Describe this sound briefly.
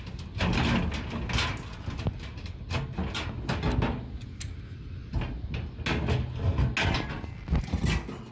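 Irregular metal clicks, knocks and scrapes as tongue-and-groove pliers pry the steel wire grill grate of a Coleman camp stove loose, the grate rods clattering against the stove's sheet-metal box.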